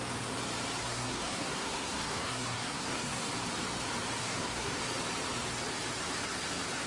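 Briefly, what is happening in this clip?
PD2 maize grits milling machine running steadily under load: a constant loud rush of noise from the mill, with a low mechanical hum underneath.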